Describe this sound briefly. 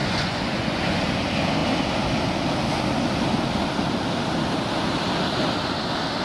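Shallow surf churning and washing in and out over sand: a continuous rush of foamy water that swells louder a few times.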